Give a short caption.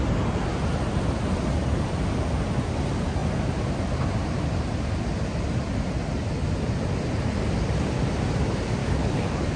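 Whitewater of a large, fast river surging through a narrow rock gorge: a loud, steady rush of water.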